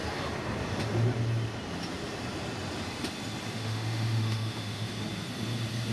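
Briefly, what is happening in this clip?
GWR Castle-class 4-6-0 steam locomotive Pendennis Castle running tender-first past at low speed, its sound growing louder as it draws close.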